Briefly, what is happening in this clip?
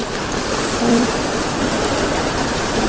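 Steady rush of a fast-flowing river, an even hiss of moving water that doesn't change.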